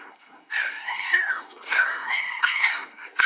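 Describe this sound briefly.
Three-week-old White Swiss Shepherd puppies whining and crying, several at once, in high cries that rise and fall in pitch: hungry pups calling for their mother to come back and feed them.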